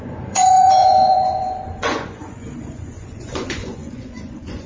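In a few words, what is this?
elevator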